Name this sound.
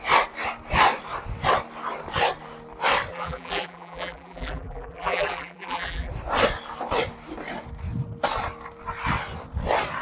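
tiger nuts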